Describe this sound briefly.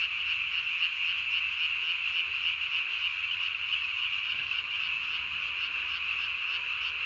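A dense chorus of many frogs calling all at once without a break: males calling for mates in the spawning season.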